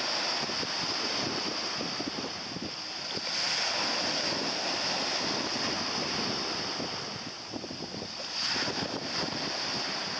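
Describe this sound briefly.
Wind buffeting the microphone over the wash of small sea waves, with a high hiss that swells and fades several times.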